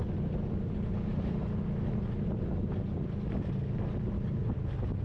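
Polaris RZR side-by-side engine running steadily at low trail speed, with some wind noise on the microphone.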